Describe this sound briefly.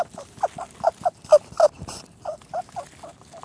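Rabbit squeaking.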